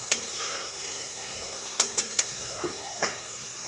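Hot oil sizzling steadily as a luchi deep-fries in a wok, with several sharp clicks and scrapes of a steel spatula against the pan.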